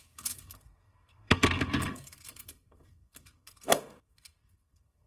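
Cut raw potato pieces tipped onto baking paper in an oven dish: a few light clicks, then a longer clattering tumble with a dull thud about one and a half seconds in, and one sharp knock a couple of seconds later.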